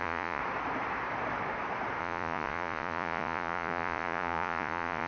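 Steady, even rush of distant road traffic, with no single vehicle standing out.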